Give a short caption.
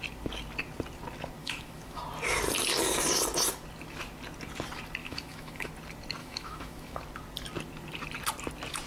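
Close-miked chewing and biting of spicy beef soup (yukgaejang) with rice, with frequent small wet mouth clicks.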